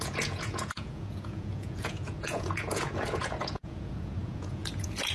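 Close-up sounds of a man biting and chewing a glossy hand-shaped candy: irregular short mouth clicks and smacks, with abrupt breaks about half a second in and again past the middle where the clip is cut.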